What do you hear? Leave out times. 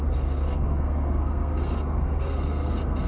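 Inside a moving car: the steady low rumble of engine and tyre noise while driving along a road, heard from the cabin.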